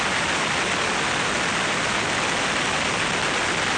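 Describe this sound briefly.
Steady, even rush of airflow over a camera mounted outside a light airplane in cruise at about 160 knots.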